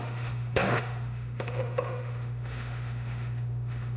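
Paper napkin rustling as it is pulled open and pressed to the mouth, with one sharp crinkle a little under a second in, over a steady low hum.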